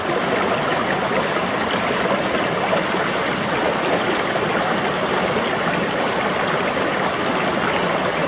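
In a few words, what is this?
creek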